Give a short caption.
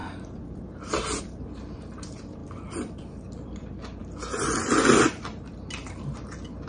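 Close-up eating sounds of a person chewing and slurping thin wheat noodles in broth, with many short wet smacks and light clicks.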